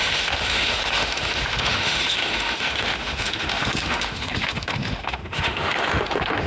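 Boots stepping down a steep slope of loose scree: gravel and stones slide underfoot in a continuous rushing hiss. Sharp clacks of rock striking rock come thicker and louder near the end.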